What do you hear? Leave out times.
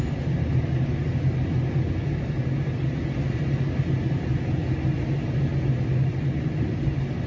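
Engine and road noise of a moving car heard from inside the cabin: a steady low drone.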